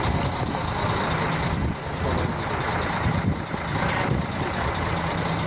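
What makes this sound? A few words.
truck engine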